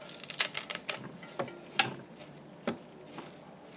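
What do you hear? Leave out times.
Scattered clicks and knocks of a glass lid and a stainless-steel mini bowl being handled, with the rustle of damp parsley being pushed down by hand toward the chopping blade. The parsley pieces are too big for the blade to draw them down.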